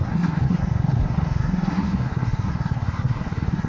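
Motorcycle engine running steadily at low revs, with a fast, even pulse.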